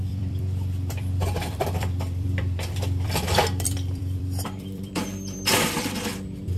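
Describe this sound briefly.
Metal pedal-tractor parts being worked by hand, with a quick run of knocks and clicks.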